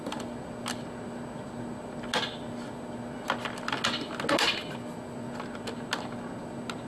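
Buttons on an Epson Artisan 700 inkjet printer's control panel pressed by a finger: a scattered series of sharp plastic clicks and taps, irregularly spaced, with a small cluster a little past halfway.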